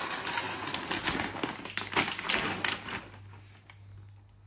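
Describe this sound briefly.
Dry kibble poured into a stainless steel dog bowl.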